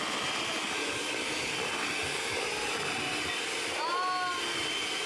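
Electric hand mixer running steadily with a high whine, its beaters churning through thick cake batter in a plastic bowl.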